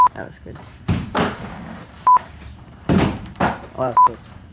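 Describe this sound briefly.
A few sharp thuds as a thrown bottle hits the floor.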